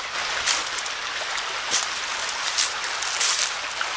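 Footsteps crunching on the trail at a walking pace, over the steady rush of a creek.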